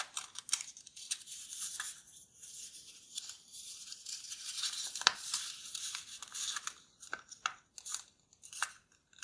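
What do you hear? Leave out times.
Kraft paper being folded by hand: stop-start rustling and crinkling, with a few sharp crisp snaps as folds are pressed flat.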